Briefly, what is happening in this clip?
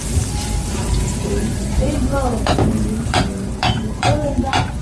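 A slotted metal spatula chops and scrapes through butter against a nonstick frying pan.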